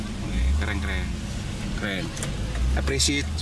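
Low car engine rumble heard inside a moving car's cabin, swelling twice, with people talking over it.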